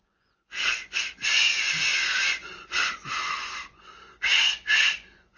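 A person blowing air through pursed lips in a series of breathy, toneless bursts, trying to whistle and failing to produce a note.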